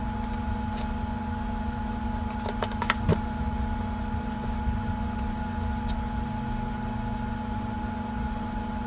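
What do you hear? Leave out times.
Steady machine hum made of several constant tones over a low rumble, with a few faint short clicks scattered through it.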